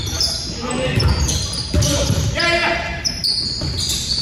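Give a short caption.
Indoor volleyball play in a large, echoing gymnasium: the ball being struck and hitting the floor now and then, with several sharp hits, amid players calling out and chatting.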